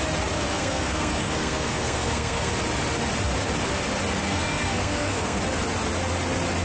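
A muddy flash-flood torrent loaded with stones rushes over a steel truss bridge deck, a loud, steady rushing of water.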